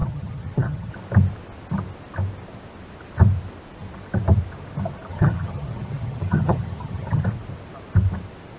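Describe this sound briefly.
Small waves slapping against the hull of a sit-on-top kayak, an irregular run of short, dull knocks.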